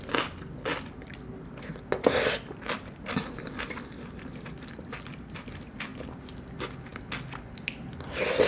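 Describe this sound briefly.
Close-miked eating by hand: chewing with irregular sharp crunches and mouth clicks.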